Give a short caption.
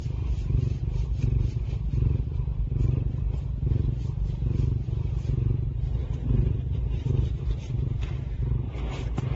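Tabby kitten purring steadily, a low, gently pulsing rumble, as it is stroked.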